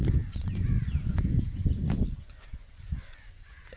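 A low rumble with a few faint bird calls over it; the rumble drops away a little past halfway.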